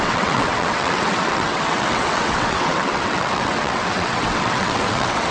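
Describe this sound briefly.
Whitewater rapids on a river rushing over rocks: a steady, even roar of fast water.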